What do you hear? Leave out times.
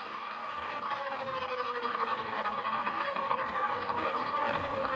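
Hurricane 550 RC helicopter winding down on the ground: a motor and rotor whine made of several pitches, all falling steadily.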